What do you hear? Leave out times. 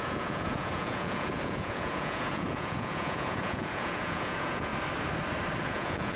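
Boeing 787-8 Dreamliner jet engines running at taxi power, a steady broad rushing noise.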